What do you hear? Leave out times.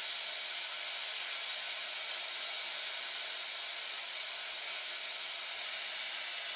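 Air-acetylene brazing torch flame hissing with a steady high whistle while it heats a copper pipe to braze a patch over a hole. The whistle dips briefly in pitch a few times.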